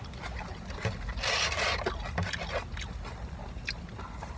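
A person eating fast food: soft scrapes and rustles as the food is handled, the loudest a brief rustle about a second in, with a few small clicks.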